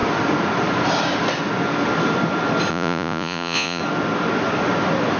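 Steady rushing background noise with a thin steady whistle. A few light clicks and scrapes come from a metal ball scoop hollowing tofu blocks and touching the plate, about a second in and again about three and a half seconds in.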